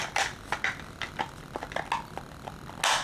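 Irregular plastic clicks and taps from a small portable photo printer being handled as its paper pack is loaded and its cover put back on, with one louder, brief scrape near the end.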